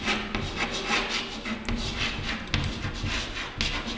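Chalk scratching and tapping on a chalkboard as a word is handwritten: an irregular run of short scrapes and taps.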